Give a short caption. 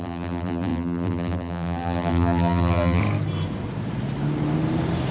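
Busy street traffic, with engines running and vehicles passing steadily.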